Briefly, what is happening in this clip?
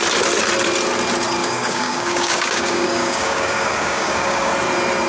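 Dyson upright vacuum cleaner running over carpet and sucking up scattered crumbly debris, which crackles and rattles as it is drawn through the cleaner head into the cyclone.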